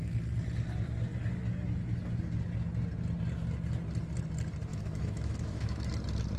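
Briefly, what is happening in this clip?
A car engine running steadily at a low, even speed, close by and loud.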